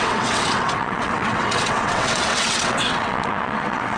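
Large cardboard flat-pack box sliding and scraping into a car boot, with rustling and light knocks, loudest a little past the middle.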